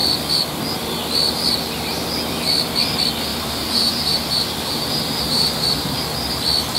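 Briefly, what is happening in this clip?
Insects chirping in grass: a faint, steady run of quick, high, pulsed chirps that keeps repeating.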